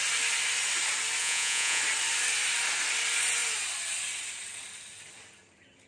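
Small electric mini chainsaw running at full speed, a steady high hissing whir of motor and chain as it cuts into leafy branches. About three and a half seconds in it winds down and fades out over a couple of seconds.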